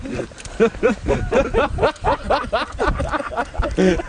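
People laughing and chuckling, mixed with a little talk.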